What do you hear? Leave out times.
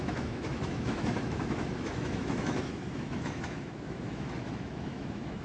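New York City subway train of R62A cars running along a steel elevated viaduct: a loud, steady rumble with wheels clicking over the rail joints.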